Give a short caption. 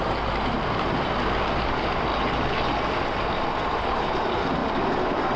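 Live-steam garden-railway locomotive hauling coaches along the track: a steady rushing noise of running wheels and escaping steam.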